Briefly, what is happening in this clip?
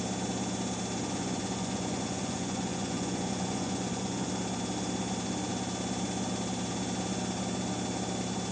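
Samsung Eco Bubble WF70F5E2W2X front-loading washing machine holding its final spin at 1200 rpm: drum and motor running steadily, a low hum with an even rush and a thin high whine, unchanging throughout.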